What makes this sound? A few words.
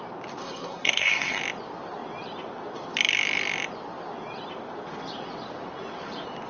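blue jay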